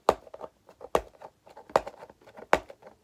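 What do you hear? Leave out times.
Hot Wheels blister pack, a plastic bubble on a cardboard card, crackling and snapping as it is pried and torn open by hand.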